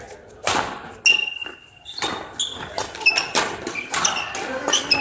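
Badminton rackets hitting a shuttlecock in a fast doubles rally: a string of sharp hits mixed with thuds of footwork and short squeaks of court shoes on the floor.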